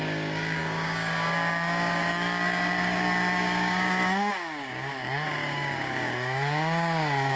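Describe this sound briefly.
Stihl 440 two-stroke chainsaw running at high throttle in a chainsaw mill, ripping a slab lengthwise through hard water oak.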